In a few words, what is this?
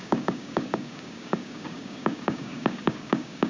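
stylus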